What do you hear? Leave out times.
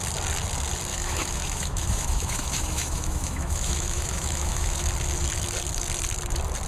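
Water from a garden hose spattering onto a grass lawn, under a steady low rumble, with a few short clicks and splashes.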